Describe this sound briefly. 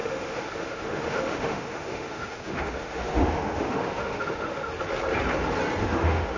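Electric sheep-shearing handpiece running steadily as it clips a sheep's fleece: a constant mechanical hum with a steady whine.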